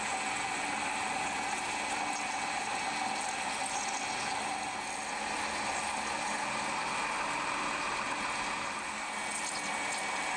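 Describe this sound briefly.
Milling machine spindle running as a shortened drill bores a port hole into an aluminium cylinder head, a steady machine sound with a whine.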